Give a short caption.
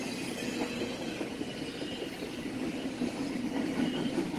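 Double-stack intermodal well cars rolling past at close range: a steady rumble of steel wheels on the rails with clacking over the joints and a thin wheel squeal at times.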